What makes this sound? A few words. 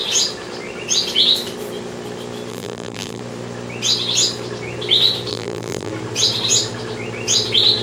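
bird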